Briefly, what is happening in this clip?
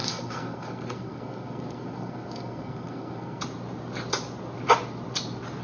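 A person eating turkey neck by hand: scattered short, wet mouth smacks and sucking clicks as meat is pulled off the bone.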